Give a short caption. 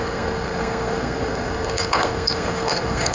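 Small pointed craft scissors snipping through a printed paper kit piece: about ten short, sharp clicks at irregular intervals, some coming in quick clusters.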